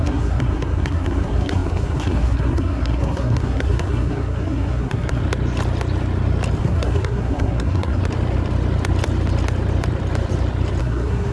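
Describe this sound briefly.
Steady low rumble of a vehicle in motion, with wind and road noise on the microphone and scattered light clicks and knocks.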